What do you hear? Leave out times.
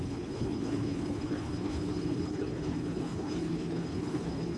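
CC206 diesel-electric locomotive's engine running as it approaches, a steady low rumble with an even hum.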